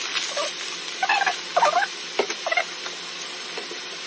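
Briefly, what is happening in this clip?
Minced meat and vegetables frying in a pan over a gas flame.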